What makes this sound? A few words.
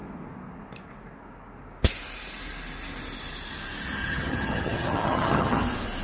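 tyre inflation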